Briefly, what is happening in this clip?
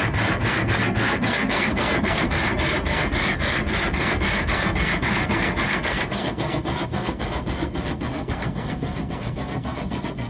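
Automatic car wash spraying water against the car, heard from inside the cabin: a loud hiss with a rapid, regular pulsing.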